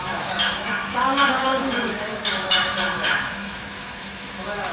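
Hydraulic car parking lift with an SUV on its steel platform in operation: a steady low hum runs under intermittent gliding squeaks and rubbing, and one squeak falls in pitch near the end.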